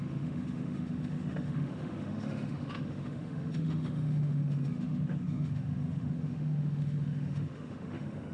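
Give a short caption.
Heavy truck's diesel engine running on the move, with tyre and road noise.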